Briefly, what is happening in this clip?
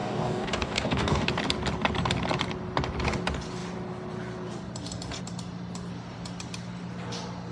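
Typing on a computer keyboard: irregular runs of quick key clicks, over a faint steady low hum.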